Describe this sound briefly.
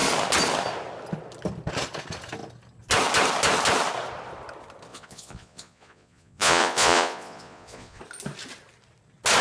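Rapid strings of gunshots.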